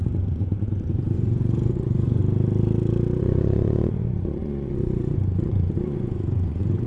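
Honda Tiger motorcycle's single-cylinder engine and exhaust under way. The revs climb for a couple of seconds, drop suddenly about four seconds in, then run on steadily.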